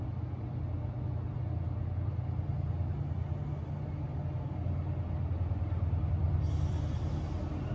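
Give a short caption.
A TransPennine Express passenger train rolls slowly into the station. It makes a steady low running hum with a faint higher whine, growing louder as it draws closer.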